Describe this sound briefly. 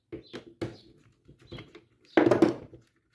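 Scattered knocks and clicks of a fan motor and its parts being handled and worked with pliers on a workbench. A small bird chirps over and over in the background, short high notes in quick runs.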